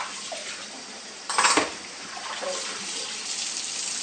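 Kitchen tap running at the sink, with a short, loud clatter of kitchenware about one and a half seconds in and a few lighter clinks.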